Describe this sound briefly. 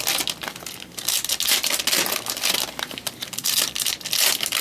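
Trading-card pack wrappers being torn open and crinkled, with the cards inside handled, in quick irregular bursts of rustling and ripping one after another.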